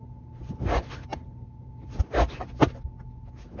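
Knife blade drawn through thin leather along a metal ruler: several short scraping cuts, spaced roughly half a second to a second apart.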